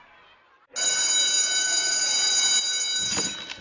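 Electric school bell ringing loudly: it starts suddenly about a second in, rings steadily for about two and a half seconds, then cuts off and rings down.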